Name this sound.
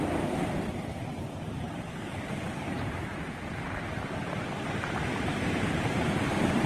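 ocean waves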